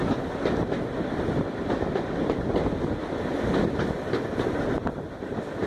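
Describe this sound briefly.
Railway coaches running at speed along the track, heard from an open carriage window: a steady rumbling rush of wheels on rail, with frequent clicks and knocks as the wheels pass over the rail joints.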